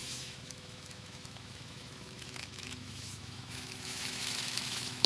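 Dry fallen leaves and twigs rustling and crackling as someone moves through woodland leaf litter, with one sharp click near the end.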